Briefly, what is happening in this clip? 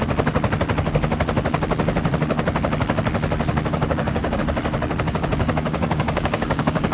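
Helicopter rotor beating at a rapid, steady rate, with a thin high whine above it.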